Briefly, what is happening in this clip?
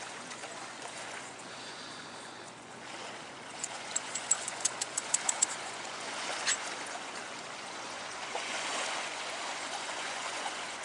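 Small waves washing on a sandy, pebbly shore, a steady hiss of water.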